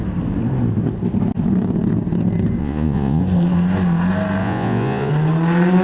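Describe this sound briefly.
Rally cars, Subaru Impreza WRX STIs among them, driven hard past the roadside on a gravel stage, their turbocharged flat-four engines revving up and down through gear changes and lifts. The passes are cut together abruptly.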